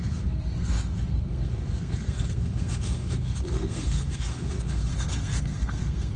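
Light scrapes and clicks of hands and tools working at a tow dolly's greased wheel hub and spindle nut, over a steady low rumble.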